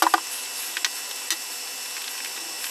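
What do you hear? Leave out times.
Scattered light clicks and taps of a bottle, a spatula and a small ceramic dish being handled on a wooden table, a few of them sharper clinks.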